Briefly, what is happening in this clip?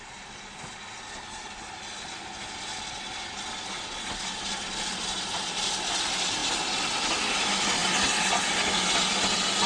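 BR Standard Class 4MT 2-6-4 tank locomotive passing close by.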